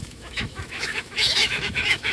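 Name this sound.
waterbirds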